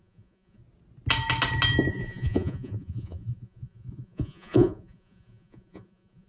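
A ceramic plate clinks against the rim of a porcelain bowl several times in quick succession, about a second in, each clink ringing briefly. Blueberries and blackberries then roll and tumble off the plate into the bowl for about two seconds, and two knocks of crockery follow, the second the loudest.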